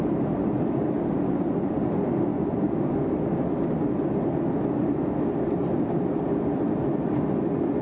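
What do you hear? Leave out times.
Airbus A340-300 cabin noise heard from a window seat over the wing during descent: a steady rush of airflow over the fuselage mixed with the low hum of the CFM56 engines, unchanging throughout.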